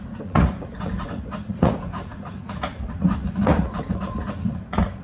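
Rolling pin pressed and rolled over slices of bread on a plastic cutting board, flattening them thin. There is a low rubbing under the rolling and four sharp knocks about a second or more apart as the pin meets the board.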